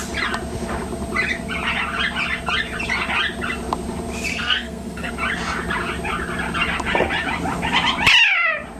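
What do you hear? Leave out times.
Male Eclectus parrot chattering and babbling almost without pause, with a few loud squawks.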